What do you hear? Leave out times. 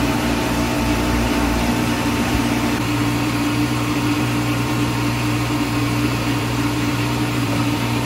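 Steady background hum of running room equipment: a few steady low tones over a faint hiss.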